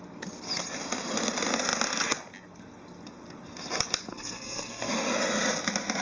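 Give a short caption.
Razor knife slicing through pink extruded-polystyrene insulating foam board.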